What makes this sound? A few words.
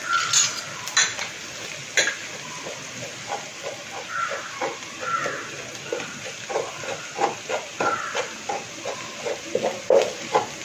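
spatula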